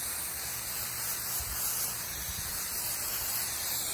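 Water spray from a garden hose nozzle hitting grass and wet soil, a steady, even rush of noise.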